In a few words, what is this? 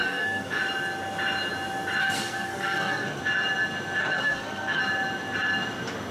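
train bell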